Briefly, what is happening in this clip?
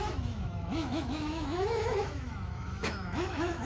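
Small high-revving engine of a 1/8-scale nitro RC buggy, the HB Racing D819RS, driven around a dirt track.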